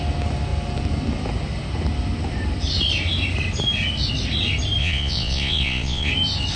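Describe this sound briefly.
A small songbird singing in two long runs of quick repeated chirping phrases.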